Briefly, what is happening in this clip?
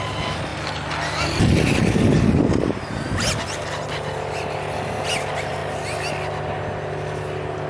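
Losi Promoto-MX quarter-scale electric RC dirt bike riding around: its motor whine rises and falls with throttle.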